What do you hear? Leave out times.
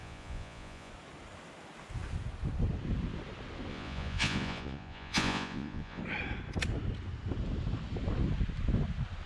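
Shotguns firing at driven pheasants.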